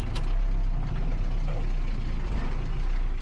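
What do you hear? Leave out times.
Tractor engine running steadily, with a few sharp knocks over it.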